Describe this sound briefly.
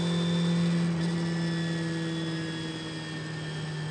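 A Ferrari 488 GT Modificata's twin-turbo V8 under hard track driving, heard from inside the cockpit. The engine note holds high.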